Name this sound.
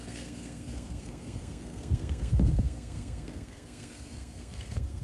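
wind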